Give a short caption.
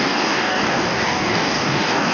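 Shallow rocky river rapids rushing steadily.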